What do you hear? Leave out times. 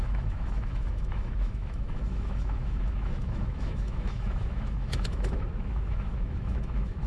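Steady low rumble of wind buffeting the microphone, with scattered light clicks and rattles.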